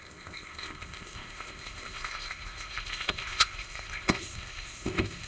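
A few light clicks and scrapes of a thin wire poked into the cooling-water tell-tale hole of a Yamaha 6 hp outboard to clear a blockage, mostly in the second half, over a steady low hum and faint hiss.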